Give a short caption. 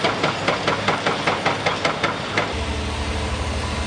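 Heavy demolition machinery at work.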